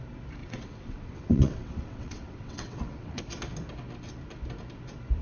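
Cable ties and a power brick being handled in a steel rack-mount tray: scattered light plastic-and-metal clicks and taps, with one louder knock about a second in and a quick run of clicks near the middle.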